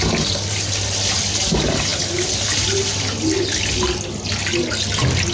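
Rice being washed by hand in a bowl of water: hands swishing and rubbing the grains, water splashing, with a thin stream of tap water running into the bowl.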